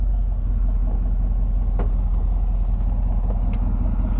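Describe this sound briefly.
A vintage Chevrolet pickup's 350 V8 with automatic transmission.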